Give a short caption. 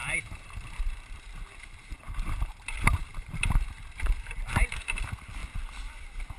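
Trail noise of a carbon hardtail mountain bike descending a rough forest singletrack: a steady low rumble from the tyres and wind on the microphone.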